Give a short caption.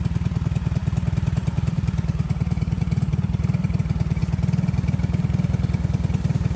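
Lifan 125cc single-cylinder four-stroke engine in a Honda SL70 minibike idling steadily as it warms up after its first start of the day.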